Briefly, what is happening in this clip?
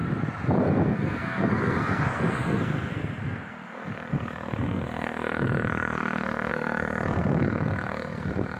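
Road traffic on a two-lane highway: cars and motorcycles going by, their engine hum swelling and fading as each passes.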